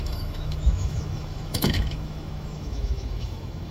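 Small plastic clicks and taps as a Hornby Class 47 model locomotive is handled and set down on paper towel: a short cluster of clicks about two seconds in and another near the end.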